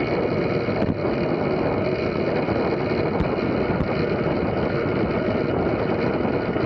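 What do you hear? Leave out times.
Steady rush of tyres rolling and wind at speed from fixed-gear track bikes riding in a line around a banked velodrome, heard from a camera riding along, with a few short sharp ticks.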